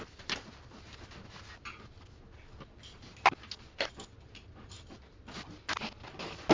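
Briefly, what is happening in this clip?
Plastic baby swing being handled: a series of sharp clicks and knocks as its seat and frame are moved.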